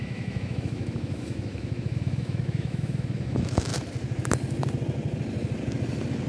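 A small engine running steadily as a low, evenly pulsing rumble, with a few sharp clicks about four seconds in.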